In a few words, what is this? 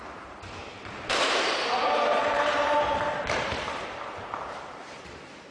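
shouting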